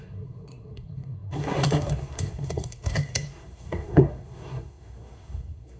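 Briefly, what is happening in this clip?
Kitchen clatter of dishes, utensils and a glass coffee jar being handled on a granite countertop: scattered clinks and knocks.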